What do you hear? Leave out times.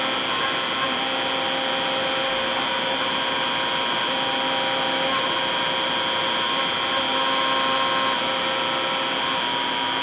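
X-Carve CNC router's spindle running with a V-bit engraving an aluminum plate, a steady whine over the cutting and dust-collection noise.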